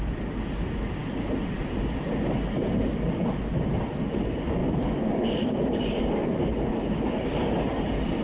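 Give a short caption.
Moscow metro 81-765/766/767 train running through a tunnel, heard from inside the car: a steady rumble of wheels on rail.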